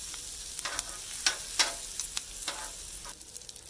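Sliced steak, peppers and onions sizzling on a Blackstone flat-top griddle, with a metal spatula scraping and tapping the steel cooktop several times as the food is moved. The sizzle thins out near the end.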